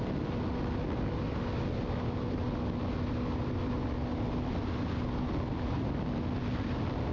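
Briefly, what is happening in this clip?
Wind buffeting the microphone of a motorcycle riding at highway speed, with the engine's steady hum underneath.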